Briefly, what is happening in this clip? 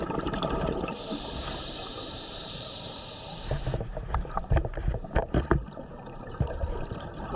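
A scuba diver breathing through a regulator underwater.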